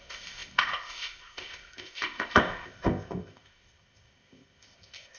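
Light metallic clinks and knocks from screws and the sheet-metal Mylar dispenser being handled and fitted: several sharp clinks, most of them in the first half.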